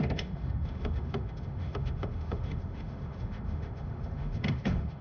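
Light clicks and taps of hand tools and metal fittings being worked around a car's brake master cylinder and brake lines, with a louder knock just after the start and a sharp, loud clack near the end.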